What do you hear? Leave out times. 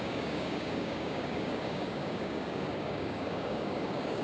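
Steady rushing of a shallow stream running over rocks and riffles.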